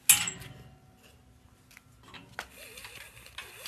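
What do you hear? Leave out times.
Sharp metallic clanks against an iron railing.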